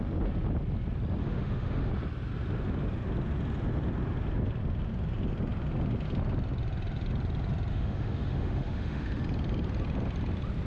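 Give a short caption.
Steady vehicle and road noise, a continuous low rumble without breaks.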